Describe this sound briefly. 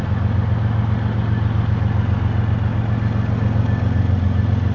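GE ES44AC diesel-electric locomotive leading a double-stack intermodal train, approaching under power with a steady low engine drone that slowly builds.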